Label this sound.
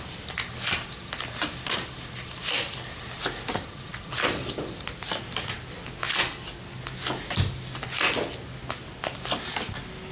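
playing cards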